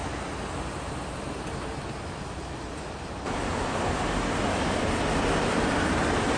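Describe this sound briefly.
Steady road-traffic noise beside a railway crossing.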